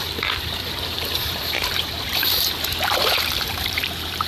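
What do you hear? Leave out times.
Shallow water trickling steadily over stones.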